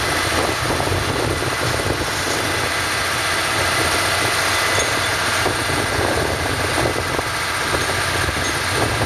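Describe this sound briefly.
Steady engine and machinery noise of a small car ferry idling at the dock.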